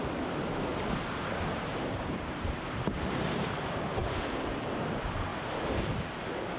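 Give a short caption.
Whitewater rapids rushing loudly and steadily around a kayak running them, with water splashing over the bow and onto the microphone.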